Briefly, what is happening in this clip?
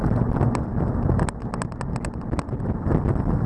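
Jet boat running at speed on the river: heavy wind buffeting on the microphone over a steady rush of water and engine, with many scattered sharp ticks.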